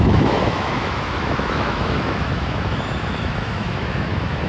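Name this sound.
jet airliner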